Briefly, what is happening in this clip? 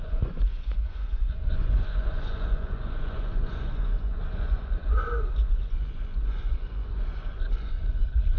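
Wind buffeting the microphone with a steady low rumble over choppy sea water washing and lapping around a stand-up paddleboard.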